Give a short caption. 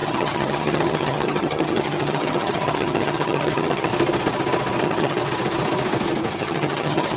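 CNY E900 computerized embroidery machine stitching a design: steady, continuous needle stitching as the embroidery hoop is moved under the needle.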